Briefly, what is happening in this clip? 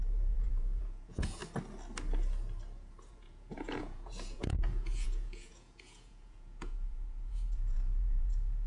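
Computer mouse clicking several times.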